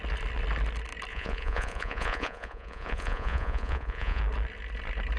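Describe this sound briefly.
Wind buffeting the microphone of a handlebar-mounted camera on a cyclocross bike ridden fast over rough grass and dirt, with the bike rattling and clattering continuously over the bumps.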